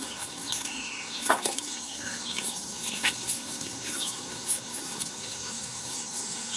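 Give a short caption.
Steady high insect chorus of an evening outdoors, with scattered light clicks and jingles from the dogs' collar tags and leashes as two small dogs are walked.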